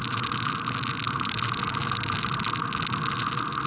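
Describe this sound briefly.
Riding noise picked up by a bicycle-mounted camera: a steady rumble from the tyres on packed snow with a continuous fine rattle from the shaky camera mount.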